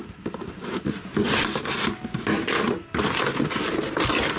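Hands opening the end flap of a cardboard Play-Doh set box, with irregular scraping and rustling of the cardboard that gets busier about one and a half seconds in.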